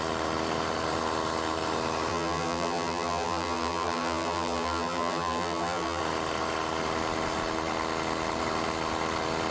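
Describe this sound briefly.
A 32cc two-stroke Craftsman string-trimmer engine, converted into an outboard motor, runs at a steady speed under load as it drives the canoe.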